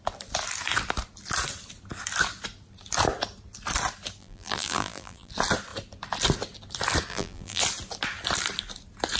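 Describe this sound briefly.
Glossy slime being pressed, squished and kneaded by hand, making many sharp wet crackles and pops.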